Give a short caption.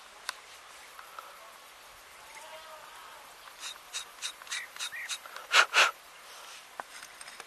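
Birds calling.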